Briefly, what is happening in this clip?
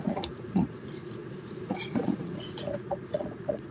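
Soft rustling and scuffling of bedding as a person handles a cat on a bed, with a few short hissy bursts and light taps, heard through a home security camera's microphone.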